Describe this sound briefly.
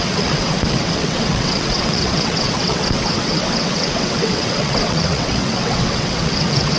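Night insects chirring steadily in a high band over the hiss of a flowing river.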